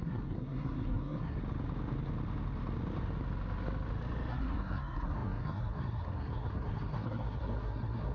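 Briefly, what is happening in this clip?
BMW R1200 GS Adventure's boxer-twin engine running as the bike rides a dirt trail, with a heavy low rumble throughout. The engine's pitch drifts up and down as the throttle changes.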